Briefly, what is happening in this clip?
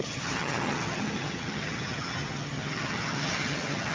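Overhead crane's electric hoist running during a load test.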